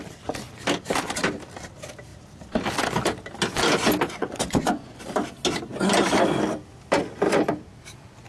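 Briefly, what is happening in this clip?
Channel-lock pliers clicking and scraping against the metal clamp on a lower radiator hose as it is squeezed and worked loose.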